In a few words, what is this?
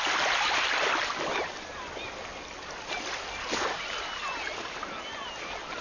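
sea waves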